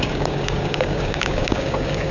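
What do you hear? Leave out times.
SUV engine running steadily at low revs, hitched to a caravan.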